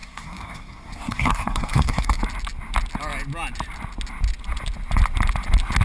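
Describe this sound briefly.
Hurried running footsteps thudding on a grassy slope as a tandem paraglider runs to launch.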